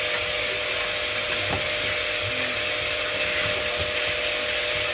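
Steady hiss of water spraying from a dog-wash hose nozzle onto a dog's wet coat, over the wash unit's steady machine hum.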